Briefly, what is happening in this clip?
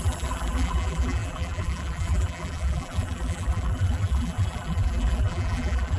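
Freight train cars rolling past with a steady low rumble.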